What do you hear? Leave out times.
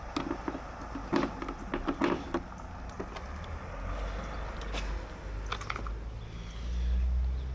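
Sharp clicks and knocks of a screwdriver and hands working on the plastic rear light panel of a motorhome.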